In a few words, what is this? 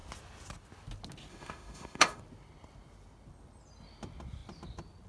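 handling noise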